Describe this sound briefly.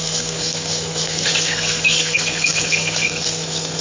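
Bushveld waterhole ambience: insects buzzing and ticking steadily, with scattered bird calls over a constant low hum and a few sharp clicks.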